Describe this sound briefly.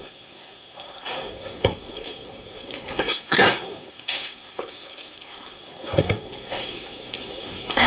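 Handling noise of wiring work on a hard tabletop: needle-nose pliers and thin wires clicking and knocking.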